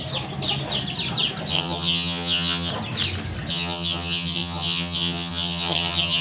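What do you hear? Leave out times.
Chickens peeping.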